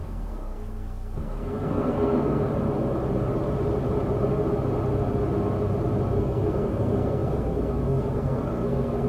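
Narrowboat's diesel engine running under load while the boat reverses, a steady rumble. About a second in it is throttled up and grows louder, then holds steady.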